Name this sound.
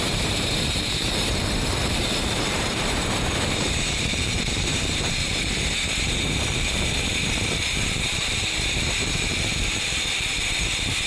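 cutting machine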